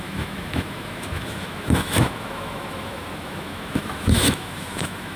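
Hands handling an embroidery hoop and its stretched fabric: a few brief scratchy rustles, then a single sharp click near the end.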